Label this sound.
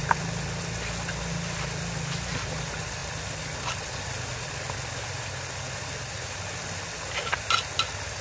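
engine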